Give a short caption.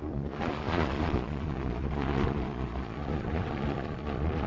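Wind buffeting the microphone from a moving vehicle, over a steady low rumble, in uneven gusts.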